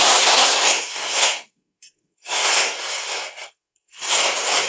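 Homemade broom of thin cut plastic-bottle strips on a long pipe, brushing against the wall and ceiling: three long swishing strokes with short silent gaps between them.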